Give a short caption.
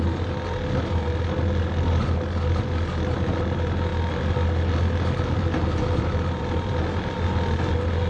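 Skid steer's diesel engine running steadily as the machine drives pushing a scraper pan attachment, with a strong low hum and a few faint rattles and clicks.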